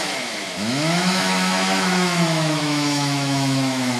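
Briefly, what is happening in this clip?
Two-stroke chainsaw running at high revs while cutting into a tree trunk, its pitch sagging and recovering several times as the chain loads up in the cut.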